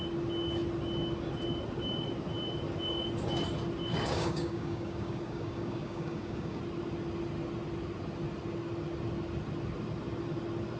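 Door-closing warning beeps on an Auckland AM class electric train: a run of evenly spaced high beeps that ends about four and a half seconds in with the thud of the sliding doors shutting. Under it runs the train's steady hum.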